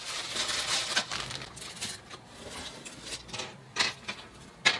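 Handling sounds: a cloth drawstring bag rustling as it is opened, then a clear plastic parts bag crinkling as it is pulled out and handled, with a few light clicks in the second half.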